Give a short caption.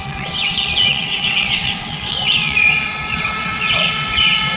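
Birds chirping and calling in short rising and falling notes, over a faint steady whine that drifts slowly in pitch, from the electric motor and propeller of a small RC flying wing in the air.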